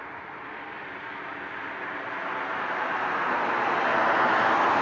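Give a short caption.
Jet airliner engines at climb power as a twin-engine jet climbs away, with a steady roar.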